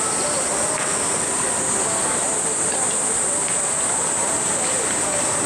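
Steady high-pitched drone of cicadas singing, with a few faint clicks and one sharper click a little over five seconds in.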